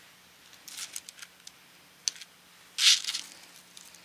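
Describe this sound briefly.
Costume jewelry, beaded necklaces, faux pearls and metal chains, clicking and clattering as a hand sifts through a pile: scattered light clinks.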